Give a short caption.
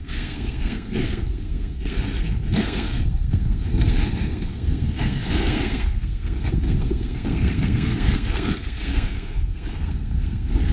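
Heavy wind noise buffeting an action camera's microphone while skiing downhill.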